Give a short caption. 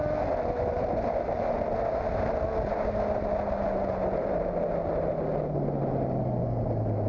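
Motorcycle engine and exhaust accelerating hard from low revs, the pitch climbing steeply, with two gear changes.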